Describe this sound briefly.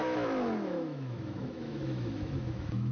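Audi R8's V10 engine through a Eurowise aftermarket exhaust, accelerating hard and revving repeatedly. The note climbs in pitch again and again and drops back between gears or off the throttle, as the car makes several runs past.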